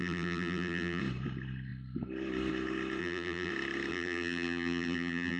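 Motorcycle engine running steadily at highway speed under a wide rush of wind noise; the revs dip briefly and pick up again about a second in and once more near the end.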